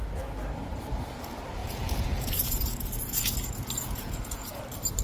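Small metal objects jingling and clinking for a second or two around the middle, over a steady low rumble of wind and handling noise on the microphone while walking.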